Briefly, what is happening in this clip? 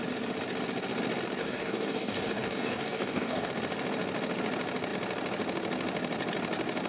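Wilesco D-20 miniature steam engine running steadily, driving belt-driven toy workshop machines through line shafting: a continuous fast mechanical clatter.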